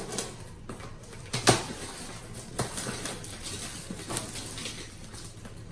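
Kitchen knife scraping and slicing at the packing tape on a cardboard box, with a few sharp scrapes and taps, the loudest about one and a half seconds in, and faint scratching as the tape is picked at.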